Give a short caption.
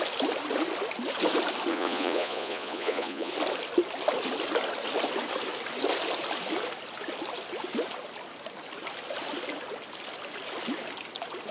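Small lake waves lapping against the rocks and stones of the shoreline: a continuous, irregular run of little splashes.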